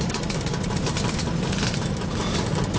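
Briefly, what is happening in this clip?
Many motor scooter engines idling together: a loud, steady mass of engine noise with no break.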